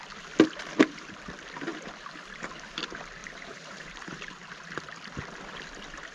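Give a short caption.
Shallow, partly iced-over stream running over stones, a steady rushing trickle, with a few sharp knocks on top.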